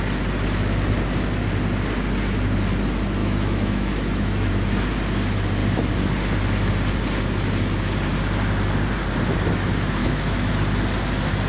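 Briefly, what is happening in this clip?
Boat under way on open water.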